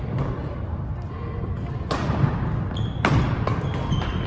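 Badminton rally: a shuttlecock struck back and forth by rackets, several sharp cracks with the loudest a little after three seconds in, with short squeaks of court shoes on the floor, in an echoing sports hall.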